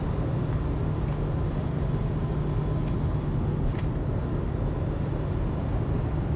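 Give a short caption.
Engine running steadily with a low, even drone.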